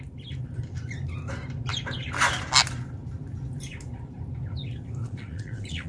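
Baby sun conure giving short chirps and squawks, with two louder calls between two and three seconds in.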